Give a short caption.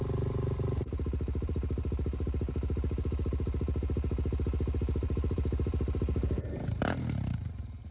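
Suzuki DR-Z400SM single-cylinder four-stroke motorcycle engine running at idle.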